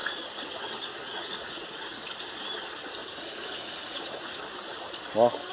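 Water running steadily through a backyard aquaponics system, a continuous even flow.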